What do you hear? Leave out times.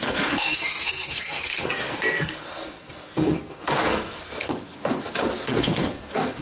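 Quick knocks and steps on a tile floor.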